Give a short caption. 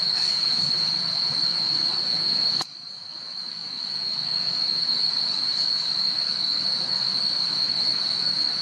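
Steady, loud, high-pitched insect chorus over an even hiss.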